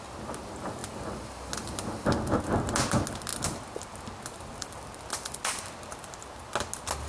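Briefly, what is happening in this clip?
Wood campfire crackling and popping as split kindling and logs burn, with many sharp, irregular snaps.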